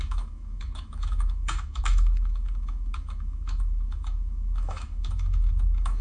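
Typing on a computer keyboard: irregular keystrokes over a steady low hum.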